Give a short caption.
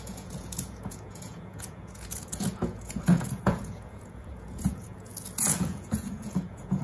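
Hands handling a GoPro Session camera and its foam pad while pressing it into a drone's camera mount: scattered soft clicks, taps and rustles.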